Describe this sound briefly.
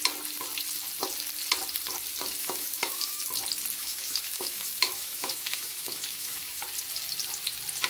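Garlic and shallots sizzling in hot oil in a metal wok.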